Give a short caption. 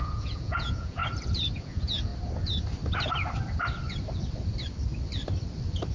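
Birds calling: many short, high chirps repeated all through.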